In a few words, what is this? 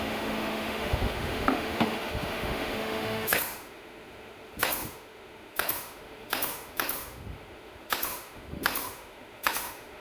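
drill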